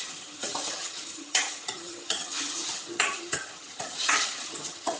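A steel spatula scraping and stirring chopped tomatoes and small onions frying in oil in a metal kadai: a steady sizzle under irregular scrapes of the spatula on the pan. The tomatoes are being sautéed soft.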